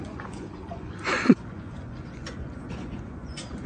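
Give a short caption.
Scattered splashing and handling noises from a freshly caught trout being unhooked on a pier.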